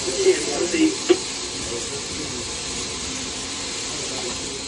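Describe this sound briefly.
Steady steam hiss in the cab of Southern Railway 4501, a steam locomotive.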